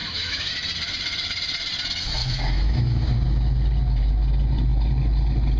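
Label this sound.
truck exhaust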